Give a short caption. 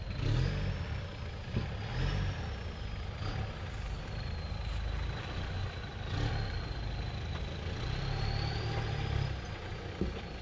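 4WD vehicle engine revving up and down several times under load. After a sudden cut, a quieter engine runs with a thin high-pitched whine that wavers in pitch, and a few scattered knocks.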